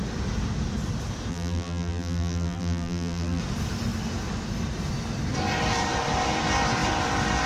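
Steady road and engine rumble inside a moving car. About five seconds in, a locomotive horn starts blowing a held, multi-note chord.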